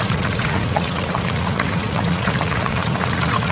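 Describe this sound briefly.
Batter-coated chicken wings deep-frying in hot palm oil in a pan, a steady dense sizzle and crackle of bubbling oil. The wings are about five minutes into frying at medium heat, their coating setting as they start to float.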